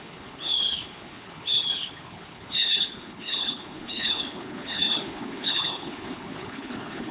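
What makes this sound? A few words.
bird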